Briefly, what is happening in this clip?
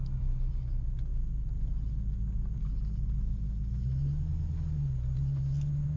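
Dodge Challenger SRT Hellcat's supercharged 6.2-litre V8 engine running at steady cruising revs, heard from inside the cabin.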